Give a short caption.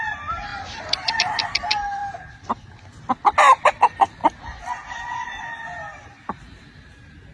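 Gamefowl roosters crowing several times.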